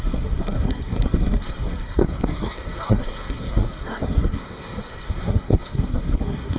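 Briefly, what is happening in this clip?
Wind buffeting the microphone, with irregular splashing of feet and a dip net in shallow water.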